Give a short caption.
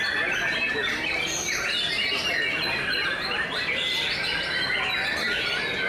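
Several caged white-rumped shamas (murai batu) singing at once in competition: a dense, unbroken tangle of overlapping whistled and warbled phrases.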